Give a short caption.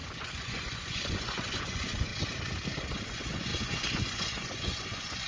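Steady jet noise from an easyJet Airbus A320-family airliner on the apron during pushback.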